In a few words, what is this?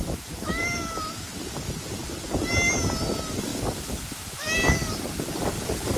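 cat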